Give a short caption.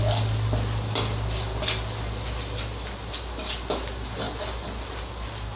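Ready-made curry paste frying in oil in a steel wok, a steady sizzle that slowly quietens, while a spatula stirs it and now and then clicks and scrapes against the wok.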